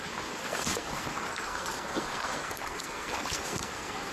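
Shallow creek water running over a riffle: a steady rush with occasional small splashes and lapping.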